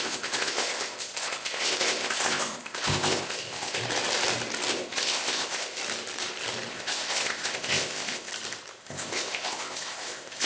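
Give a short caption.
Foil-lined ice cream bar wrappers crinkling and tearing as they are peeled open by hand.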